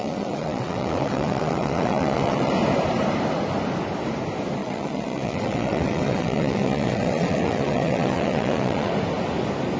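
Surf breaking and washing up a sandy beach: a steady rush of waves that swells and eases a little.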